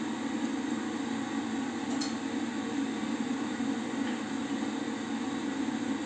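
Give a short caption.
Steady low noise in a small tiled bathroom, with a few faint clicks as a toothbrush and toothpaste tube are handled at the washbasin.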